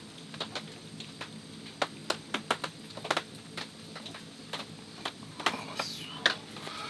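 Black pepper being ground over food: a run of irregular sharp crackling clicks, with one louder click near the end, over a steady low background noise.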